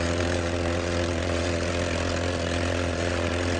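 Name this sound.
ATV engine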